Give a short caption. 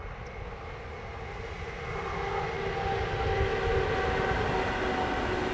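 Container freight wagons rolling past on the rails.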